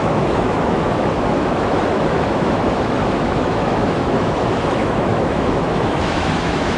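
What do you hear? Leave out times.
Mountain creek of white water rushing over boulders: a steady, full rush of flowing water.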